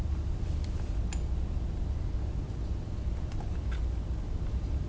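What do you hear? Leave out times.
Steady low background rumble of room noise, with a few faint short clicks from hands handling wires and connectors at a 3D printer's control board.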